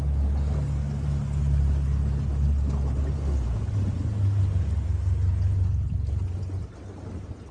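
Boat's outboard motor running, a low steady hum that shifts pitch about three to four seconds in and quietens near the end.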